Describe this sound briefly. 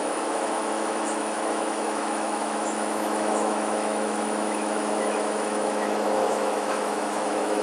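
Aircraft engine drone overhead: a steady sound with several held tones that shift slightly in pitch and grow a little louder.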